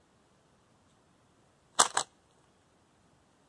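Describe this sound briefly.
Stickerless plastic 3x3 Rubik's cube being turned quickly by hand, its layers clicking and clacking in irregular bursts of rapid turns with short pauses between them.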